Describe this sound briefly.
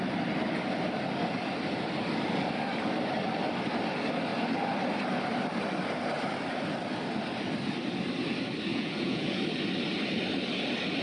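Class 47 diesel locomotive, with its Sulzer V12 engine, running steadily as it approaches and draws alongside on a passenger train.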